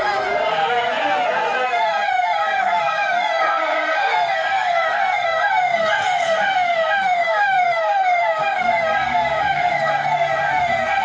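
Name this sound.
siren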